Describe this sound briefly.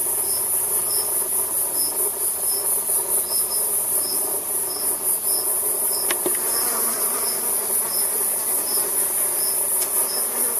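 Wild insects calling.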